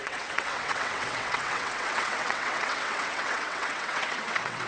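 Audience applauding: many people clapping together in a dense, steady applause.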